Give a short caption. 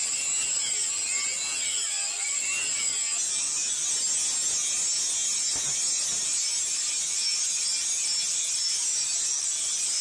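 Electric angle grinder with an abrasive disc grinding a forged steel machete blade: a steady high whine and hiss of disc on steel.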